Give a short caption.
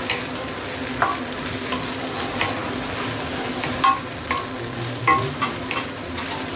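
Shredded Chinese cabbage and carrot sizzling steadily in a hot stainless steel pan as a wooden spatula tosses them, with several short knocks of the spatula against the pan.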